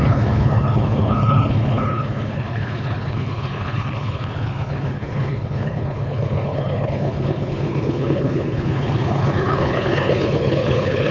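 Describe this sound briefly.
Diesel engines of the CSX freight train's locomotives, heard before the train comes into view.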